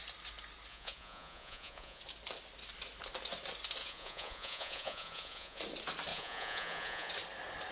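Irregular light clicks and taps on a hard floor, growing busier about halfway through, with a faint thin high sound near the end.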